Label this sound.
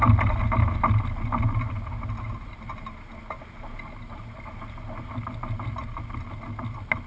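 wind noise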